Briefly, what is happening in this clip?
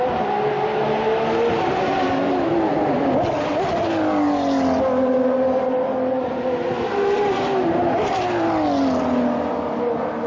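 Ferrari 599XX Evo track cars' V12 engines at high revs, the pitch climbing and falling through gear changes, with a drop as a car passes close and pulls away.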